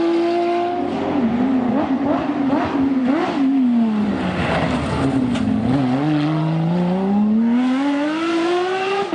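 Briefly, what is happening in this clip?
Porsche 911 GT3 rally cars' flat-six engines at full throttle on a rally stage, one car after another, the engine note climbing through the revs and dropping again and again as the cars shift gear and brake into corners.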